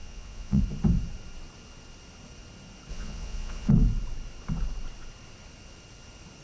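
Dull thuds of paddling in an inflatable canoe, carried through the boat to the mounted camera: two soft knocks about half a second in, the loudest one a little past the middle, then a smaller one just after.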